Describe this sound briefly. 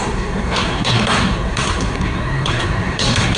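Computer keyboard being typed on.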